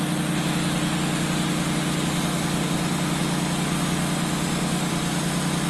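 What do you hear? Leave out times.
Wood-Mizer LT15 portable bandsaw sawmill running, its engine humming steadily while the band blade saws through a white oak log. The engine note changes abruptly several times.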